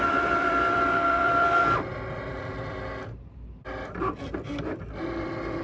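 Cricut Maker cutting machine starting a cut. Its motors give a loud, steady whine for about two seconds as the mat feeds and the blade carriage moves. Quieter whirring and clicks follow, with a brief pause in the middle.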